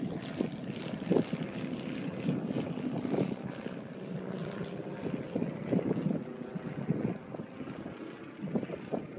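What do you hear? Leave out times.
Stearman biplane's radial engine and propeller droning steadily overhead during a fly-by, its pitch drifting as it passes.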